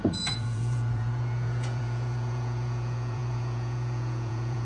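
Fotile ChefCubii 4-in-1 steam oven starting its air-fry mode: a short beep as the setting is confirmed, then its fan comes on about half a second in and runs with a steady, quiet low hum.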